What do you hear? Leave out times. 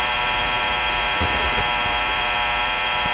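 A steady electrical buzz with many overtones, holding one pitch and level.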